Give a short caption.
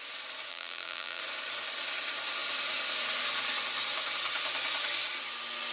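Homemade 2x72-inch belt grinder running with the steel blade of an old meat cleaver pressed against the belt: a loud, steady grinding hiss over the motor's hum.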